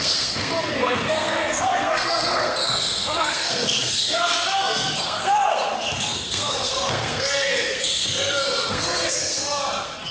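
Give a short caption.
Basketball game in a gym: a ball dribbled and bouncing on the hardwood court amid players' voices and shouts, echoing in the large hall.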